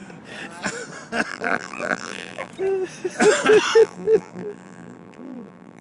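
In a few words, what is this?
vocalization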